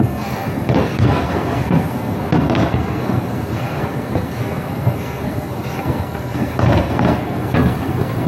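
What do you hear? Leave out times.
Aerial fireworks shells bursting in a rapid, irregular series of booms, each trailing off in echoes.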